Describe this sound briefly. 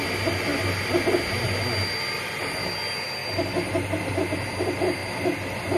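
3D printer at work, its stepper motors giving runs of short pitched tones as the print head moves, over a steady low hum and a faint high whine from the machine.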